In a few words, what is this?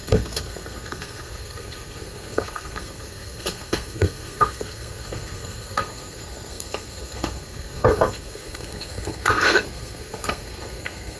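juicer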